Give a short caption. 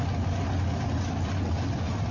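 Two drag-race cars' engines run with a loud, steady low rumble while staged at the starting line.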